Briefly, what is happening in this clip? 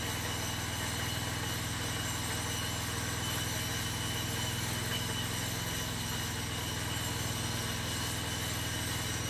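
An engine running steadily at idle, its drone unchanging throughout.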